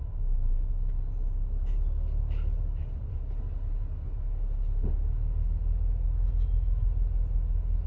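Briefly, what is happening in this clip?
Double-decker bus's engine running with a steady low rumble, heard from the upper deck.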